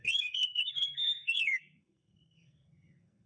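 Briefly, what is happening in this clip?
Caged anis macan thrush singing in loud bursts of fast, varied whistled phrases, four or five phrases with short pauses between. A faint low hum runs underneath.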